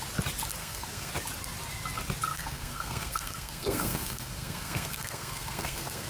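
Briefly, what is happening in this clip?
Buffalo chewing its cud: soft, irregular clicks and crunches from its jaws and teeth.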